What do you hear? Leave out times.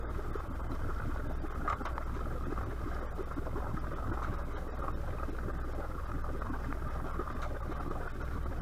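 Boat engine idling steadily, with choppy water splashing against the wooden hull.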